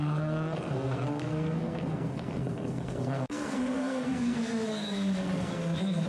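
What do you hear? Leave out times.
Rally car engines revving hard, the pitch climbing and dropping again and again as the cars accelerate, shift gear and brake for the corners.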